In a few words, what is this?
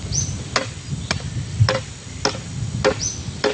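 wood chopping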